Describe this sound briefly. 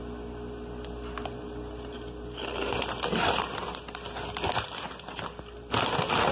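A plastic Cheetos snack bag crinkling as it is handled and pulled open, in three spells of rustling.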